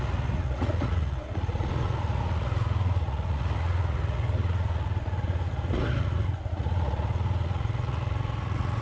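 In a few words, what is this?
motorcycle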